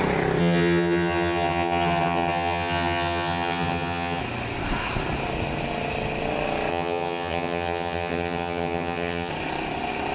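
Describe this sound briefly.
Road traffic with vehicle engines running, mixed with wind and road rumble from a bicycle being ridden.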